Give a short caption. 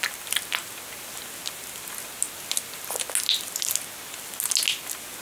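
Thick white hand lotion squelching between palms and fingers as the hands are rubbed, kneaded and squeezed into fists.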